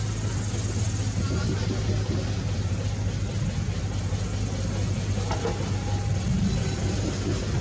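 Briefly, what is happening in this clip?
Diesel engines of heavy construction machinery, an excavator and a dump truck, running in a steady low drone, with a few brief knocks.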